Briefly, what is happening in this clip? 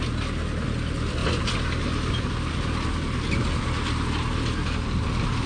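A tractor engine running steadily under load as it pulls a McCormick Deering grain binder through standing wheat, with the binder's working parts clattering.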